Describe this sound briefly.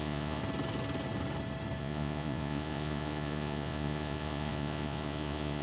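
Helicopter in flight heard from inside the cabin: a loud, steady drone of the rotor and turbine with a constant whine over it.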